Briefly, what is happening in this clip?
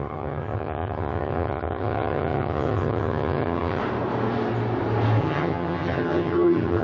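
Alenia C-27J Spartan twin-turboprop transport flying past low overhead, its Rolls-Royce AE 2100 engines and propellers making a steady droning tone.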